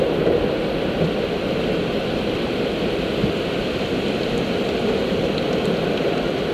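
Water jets of an automatic car wash spraying onto the car's windshield and body, a steady hiss heard from inside the car's cabin.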